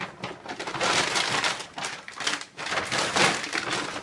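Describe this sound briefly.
A large plastic dog-food bag crinkling and scraping along a wooden floor as a puppy with its head stuck inside it walks around, an irregular rustle that swells and fades.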